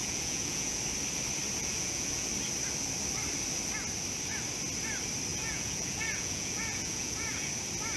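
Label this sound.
bird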